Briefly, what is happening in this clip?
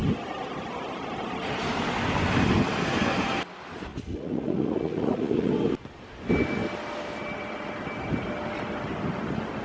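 Night city street ambience: passing car traffic and a general low rumble, with wind buffeting the microphone. The background changes abruptly several times.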